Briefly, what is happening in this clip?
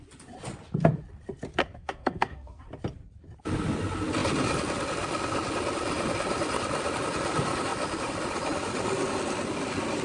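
A few scattered clicks and knocks as timber is handled and clamped at a hollow-chisel mortiser.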